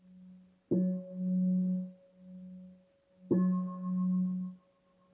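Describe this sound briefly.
A meditation bell rung in a series of three strikes to close the session.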